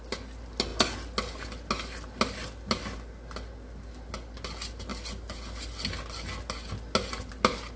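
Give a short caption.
Metal utensils clinking and scraping: tomato paste is scraped and tapped off a metal measuring spoon into a stainless steel pot.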